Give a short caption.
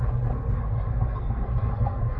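Wind rushing over a bike-mounted action camera's microphone while riding in a racing pack, a steady low rumble with scattered clicks and rattles from the bicycle.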